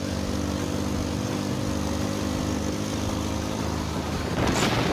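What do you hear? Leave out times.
A motorcycle engine runs at a steady speed under heavy wind rush on the microphone of a phone carried on the moving bike.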